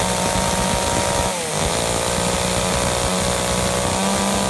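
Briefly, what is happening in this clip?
Tanaka ECS-3309 two-stroke chainsaw engine, just started, running steadily at high speed.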